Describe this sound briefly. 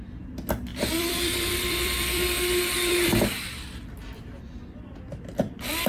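Handheld electric screwdriver driving two screws, one after the other.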